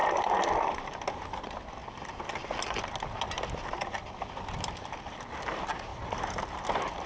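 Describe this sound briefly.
Mountain bike ridden along a dirt trail: tyres rolling over dirt and stones, with frequent clicks and rattles from the bike over bumps.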